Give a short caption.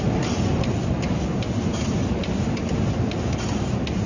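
Automatic cabinet-door spray-painting machine running: a steady mechanical din with a hiss of air and spray and a fast, irregular ticking.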